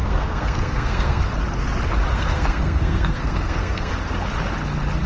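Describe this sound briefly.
Steady wind noise on the microphone, with choppy lake water lapping against a fishing kayak's hull.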